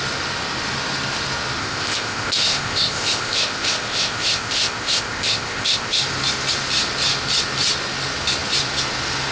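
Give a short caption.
Stir-frying in a wok over a high gas flame.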